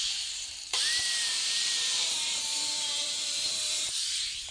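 Power saw cutting through a piece of wood: a loud, steady, high-pitched cutting noise that breaks off briefly about a second in, then runs on and fades out near the end.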